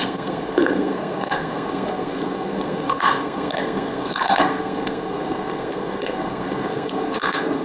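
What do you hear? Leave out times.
Baked clay being bitten off and crunched between the teeth: sharp, irregular cracks and crunches.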